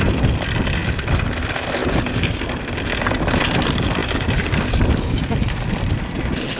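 Mountain bike rolling fast over loose gravel and rocky dirt: tyres crunching and the bike rattling over stones, under heavy wind rushing over the microphone.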